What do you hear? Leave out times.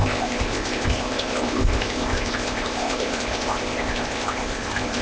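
Steady bubbling and splashing of aquarium water from rising air bubbles breaking at the surface, with a few dull low thumps.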